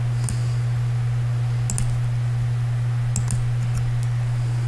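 Computer mouse clicking: a single click about half a second in, then two quick pairs of clicks near two seconds and three and a half seconds, with a couple of fainter ticks after. A steady low electrical hum runs underneath.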